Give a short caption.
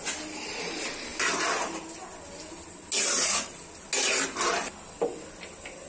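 Metal pot clanking against a steel cooking pan as boiled chana dal is tipped in.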